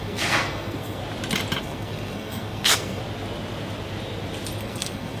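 A jacket being handled and hung over a chair: cloth swishing and rustling with small metallic clinks, and one sharp click about two and a half seconds in, over a steady low hum.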